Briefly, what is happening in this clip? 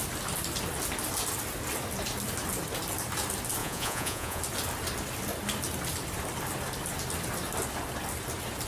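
Steady rain, a dense patter of many small drops over an even hiss.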